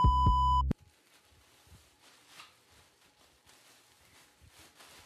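A loud, steady TV colour-bars test-tone beep over a bass beat, lasting about a second and cutting off suddenly. After it comes faint rustling of a plastic garment bag being handled.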